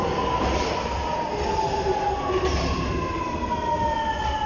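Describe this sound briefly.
Paris Métro MF 88 train arriving and slowing along the platform: rumbling and rattling.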